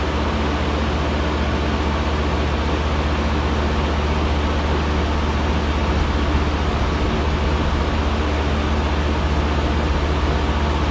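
2022 Heil PHJ4 3.5-ton package heat pump running steadily in cooling mode: a low compressor hum under the even rush of air from the condenser fan.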